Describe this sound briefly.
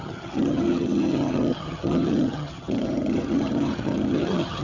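KTM 150 XC-W two-stroke single-cylinder dirt bike engine being ridden on and off the throttle.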